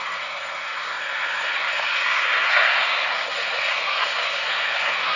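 Boeing 737-800's CFM56-7B turbofan engines running at taxi power, a steady jet rush that grows louder about halfway through as the airliner rolls toward its takeoff position.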